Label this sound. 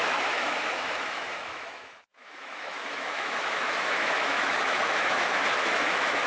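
stream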